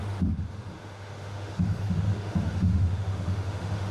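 Handheld microphone being handled, giving a low rumble and a few dull thumps over a steady low hum through the sound system.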